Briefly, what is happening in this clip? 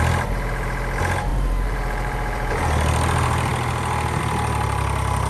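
Eicher 485 tractor's three-cylinder diesel engine running under load as it pulls a seed drill through deep mud and water.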